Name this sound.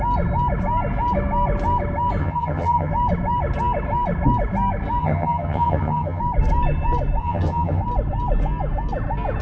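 siren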